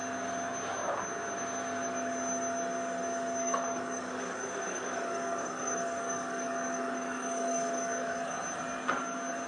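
Vacuum cleaner running steadily: a constant motor hum and airflow rush with a steady whining tone. Two brief knocks, about three and a half seconds in and near the end.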